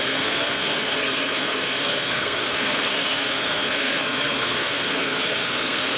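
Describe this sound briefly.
Portable table saw running as a long wooden board is fed through the blade, a loud steady whine.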